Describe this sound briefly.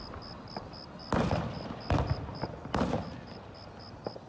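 Aerial firework shells bursting in a string of sharp booms and cracks.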